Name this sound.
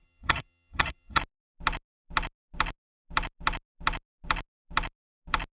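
remote control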